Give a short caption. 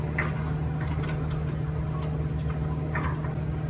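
Scattered small clicks and taps of hands handling a homemade wooden scroll saw's arm and metal blade clamp while fitting the blade, over a steady low hum.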